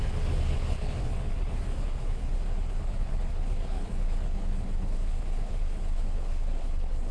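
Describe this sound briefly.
Ashok Leyland bus engine and road noise heard from inside the cabin while driving: a loud, steady low drone with a faint whine that slowly shifts in pitch.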